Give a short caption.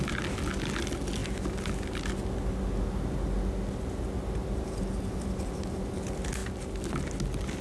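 Hands crushing and crumbling reformed gym chalk in a bowl of loose chalk powder: soft crunching and crumbling with scattered sharper cracks.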